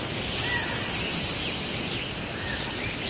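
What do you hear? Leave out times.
Birds chirping.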